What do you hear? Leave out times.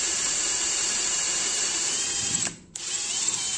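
Electric drill with a twist bit boring into a steel bar held in a vise, running steadily with a few brief breaks.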